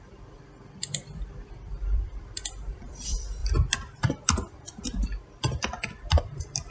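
Computer keyboard typing and mouse clicks: short, sharp clicks, a few spaced out at first, then a quicker run of them in the second half as numbers are entered into spreadsheet cells.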